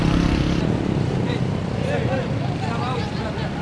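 A motor vehicle's engine running with a steady low hum that stops about a second in, then people's voices talking.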